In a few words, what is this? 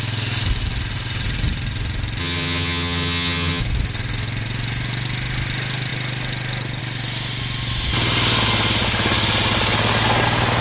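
ATV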